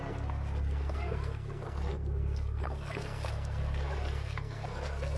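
Small splashes and lapping of seawater against a kayak, with low, pulsing wind rumble on the microphone.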